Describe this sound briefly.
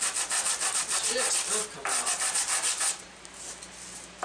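Small engine intake manifold rubbed back and forth on 80-grit sandpaper laid flat on a bench.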